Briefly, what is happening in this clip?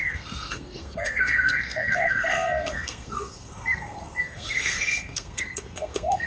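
A dove cooing.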